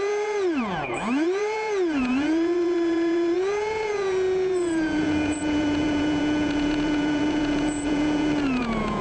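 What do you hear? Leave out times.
Electric ducted-fan motor of a Habu RC jet, heard from a camera mounted on the plane as it taxis: a loud whine that rises and falls several times as the throttle is blipped.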